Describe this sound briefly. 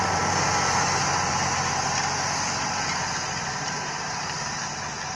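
Large John Deere tractor's engine running steadily under load, pulling a disc harrow through a stubble field, with a rushing noise from the harrow working the soil.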